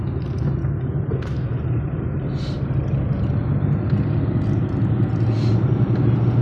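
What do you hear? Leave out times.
Car engine and road noise heard from inside the moving car's cabin.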